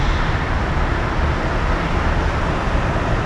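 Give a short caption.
Steady roar of a twin-engine jet airliner's engines on final approach, with a fluctuating low rumble underneath.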